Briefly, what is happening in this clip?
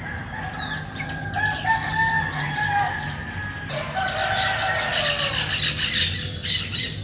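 Many wild birds chirping and calling at once, a dense mix of short whistled notes with a few longer held calls, over a low steady rumble.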